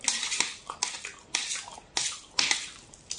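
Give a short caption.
Close-miked eating sounds: a man chewing and slurping black-bean sauce noodles (jajangmyeon).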